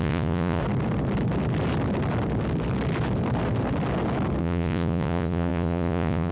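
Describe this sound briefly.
Atomic bomb explosion on an old newsreel soundtrack.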